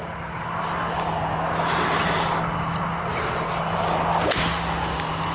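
Nine iron striking a golf ball from a bad lie in the rough, one sharp crack about four seconds in, digging out a big chunk of turf. Wind noise and a steady low hum run underneath.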